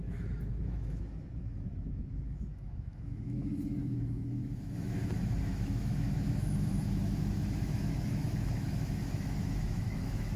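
Engine of a yellow 1930s coupe street rod running at low speed as the car drives slowly by, growing louder and fuller about three and a half to four and a half seconds in.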